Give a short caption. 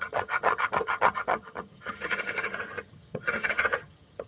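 Scratch-off lottery ticket being scratched, its coating scraped away in quick back-and-forth strokes, coming in several bursts with short pauses between them.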